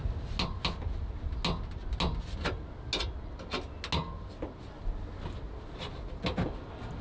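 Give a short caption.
Irregular clicks and light knocks of a thin (about 1 mm) sheet-steel wheel-arch repair panel being pushed and levered by hand into a car's rear wheel arch, with a steady low rumble underneath.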